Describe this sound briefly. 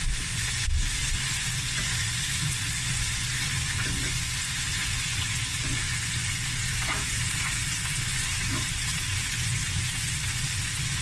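Bacon-wrapped asparagus frying in a nonstick pan.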